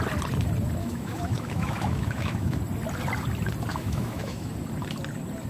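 Shallow water lapping over a stony edge, with small splashes and clicks of stones as hands move rocks in the water; the sharpest click comes about half a second in.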